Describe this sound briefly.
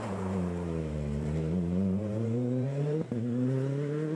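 Citroën C3 R5 rally car's 1.6-litre turbocharged four-cylinder engine, driven hard in two passes. The revs rise and fall repeatedly through gear changes and braking.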